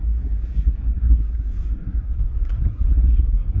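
Minivan engine and road noise heard inside the cabin while driving, a steady low rumble with a faint tone that slides slowly down in pitch.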